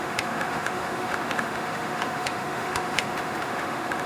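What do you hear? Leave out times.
HO-scale model freight train rolling past, its cars' wheels clicking irregularly over the rail joints, over a steady hum.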